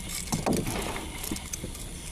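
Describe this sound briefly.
A few sharp knocks and clicks against a narrow wooden boat, with small tackle handled at the gunwale.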